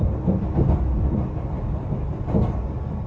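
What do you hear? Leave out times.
Echizen Railway electric railcar running, heard from inside the car: steady rumble and motor hum with wheels clicking over rail joints.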